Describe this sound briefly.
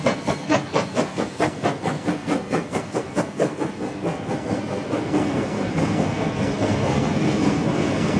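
Queensland Rail steam locomotive working past.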